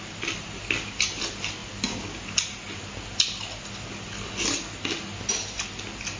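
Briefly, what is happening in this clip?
Close-miked eating sounds: a spoon clinking and scraping in a plastic tray, and wet chewing and lip-smacking of a raw salmon salad, heard as many short clicks over a low steady hum.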